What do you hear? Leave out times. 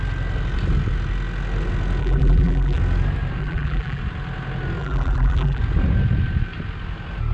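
Farm tractor's diesel engine running under work as it pushes burnt brush into a pile with its box, with a steady high whine held over the low engine note.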